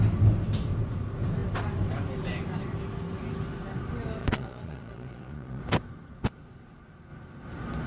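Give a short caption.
Inside a 1987 Valmet-Strömberg MLNRV2 tram under way.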